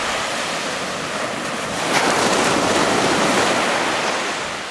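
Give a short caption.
Small waves breaking and washing up a sandy beach: three surges of surf one after another.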